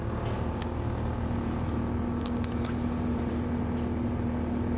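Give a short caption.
Class 197 diesel multiple unit's underfloor engine and transmission, heard from inside the carriage as the train pulls away from a station: a steady drone.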